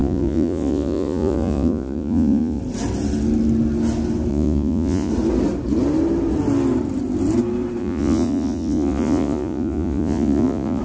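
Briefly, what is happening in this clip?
Historic racing car engine being blipped, its pitch rising and falling again and again over a steady engine drone.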